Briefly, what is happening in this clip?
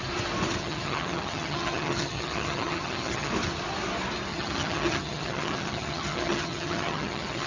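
Paper straw making machine running.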